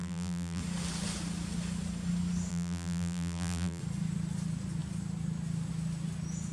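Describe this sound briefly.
Steady low motor hum under outdoor ambience, with a faint steady high whine.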